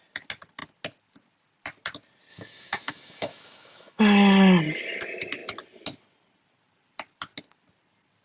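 Computer keyboard typing in quick runs of keystrokes with short pauses between them. A brief hummed vocal sound falling in pitch comes about four seconds in.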